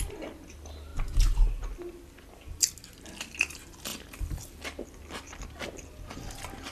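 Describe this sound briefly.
Eating rice and duck curry by hand from a stainless steel plate: fingers squelching and mixing the rice, with many sharp clinks and knocks of hands and a ceramic bowl against the steel. Chewing and lip-smacking mouth sounds run between the clinks.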